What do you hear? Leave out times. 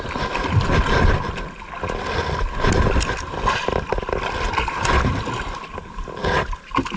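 Sea water slapping and sloshing against a small outrigger boat's hull in an irregular stream of knocks and rushes, with wind buffeting the microphone. A faint steady hum sits underneath.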